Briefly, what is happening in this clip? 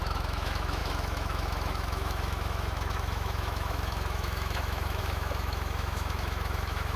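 Small tractor's engine running steadily while driving, a loud, even low drone with no changes in speed.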